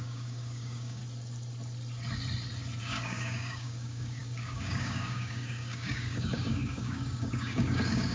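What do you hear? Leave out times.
InSinkErator garbage disposal running with tap water flowing into it, its motor humming steadily while food is pushed down the drain.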